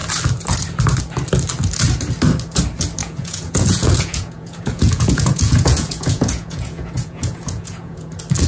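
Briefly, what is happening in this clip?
Jack Russell Terrier puppy's claws and paws clicking and scrabbling on a hardwood floor in quick, irregular flurries as it dashes and pounces after a cat-teaser toy.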